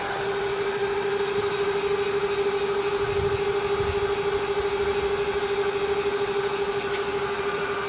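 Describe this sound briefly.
Celestron CGE Pro equatorial mount's motors slewing a C14 telescope.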